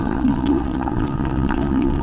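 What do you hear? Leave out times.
Boat motor heard underwater.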